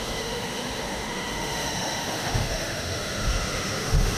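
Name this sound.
dishes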